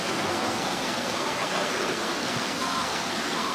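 Steady rushing of water, with faint voices near the end.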